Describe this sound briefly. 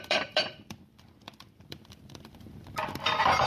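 Cast iron pot scraping over the oven floor and clinking as it is pushed in towards the fire.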